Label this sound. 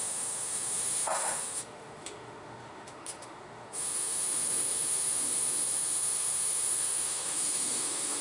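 air valve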